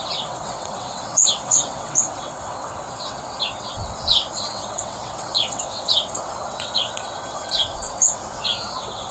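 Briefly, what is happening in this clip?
Small birds chirping in many short, scattered calls over a steady background hiss.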